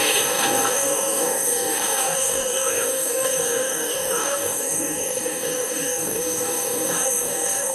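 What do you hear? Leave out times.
Small electric motor of a homemade plastic-bottle vacuum cleaner running with a steady whine, and a few faint ticks as small bits are sucked up the hose.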